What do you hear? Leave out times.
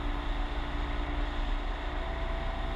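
Mercury Racing Pro Max 300X V6 two-stroke outboard running hard at high speed, heard from right on its cowling.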